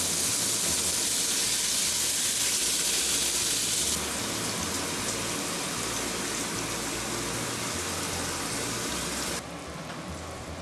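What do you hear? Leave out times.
Cubes of meat sizzling in melted butter on the hot griddle plate of an electric smokeless grill.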